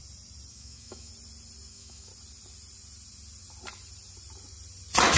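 Pneumatic nail gun firing once near the end, driving a nail into a wooden joint: a sharp crack that trails off over about half a second. Before it come two faint light taps.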